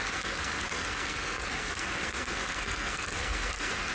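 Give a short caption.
Small waves washing on a beach.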